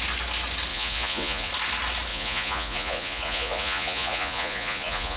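A hand mixing crumbly roasted gram flour (sattu) with chopped onion and spices in a stainless-steel bowl: steady rustling, with scattered faint clicks against the metal.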